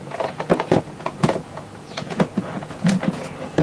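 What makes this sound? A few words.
handling noise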